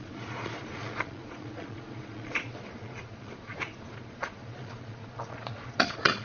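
Metal spoon clinking and scraping against a ceramic plate while scooping fried rice: a few faint clicks, then a quick cluster of louder clinks about six seconds in, over a faint low hum.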